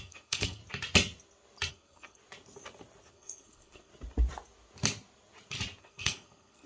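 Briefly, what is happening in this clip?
An Australian Shepherd pawing at a baseboard where her door stopper toy has been removed: about a dozen irregular claw knocks and scrapes against the baseboard and its empty mount.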